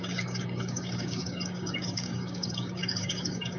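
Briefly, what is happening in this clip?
Water falling and trickling into an aquarium: a steady fine splashing with many small drips, over a low steady hum.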